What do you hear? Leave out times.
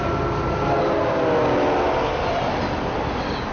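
A passing train rumbling.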